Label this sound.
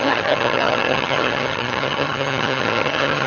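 blender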